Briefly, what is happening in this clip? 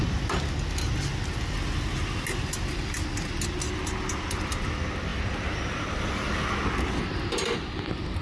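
Roadside street ambience: a steady wash of traffic, with scattered sharp clicks and clinks.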